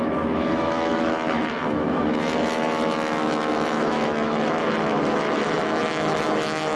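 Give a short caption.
The radial engines and propellers of six SNJ Texan trainers droning as the formation passes overhead. The drone's pitch slides up and down as the aircraft go by.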